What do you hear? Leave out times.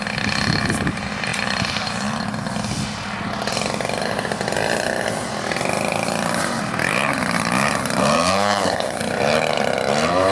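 Radio-controlled aerobatic model airplane's engine and propeller running in flight, its pitch rising and falling over and over as the plane manoeuvres and passes by.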